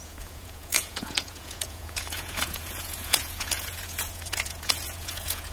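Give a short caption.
Hand pruning shears snipping small cherry twigs.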